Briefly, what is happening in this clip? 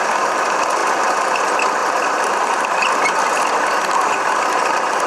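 Radio-controlled car driving over packed dirt, heard from its onboard camera: a loud, steady whir of motor and gears with scattered small ticks.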